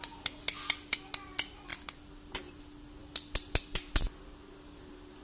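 Sharp metallic clinks from oily engine parts and hand tools being handled and knocked together: a quick run of about four a second for the first two seconds, one more a little later, then a final close cluster about four seconds in, over a faint steady hum.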